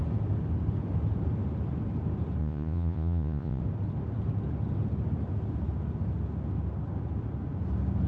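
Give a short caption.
Steady low rumble of a vehicle driving on a wet highway, heard inside the cab: engine and tyre noise on the wet road surface.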